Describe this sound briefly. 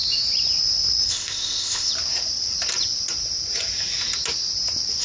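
An insect calling.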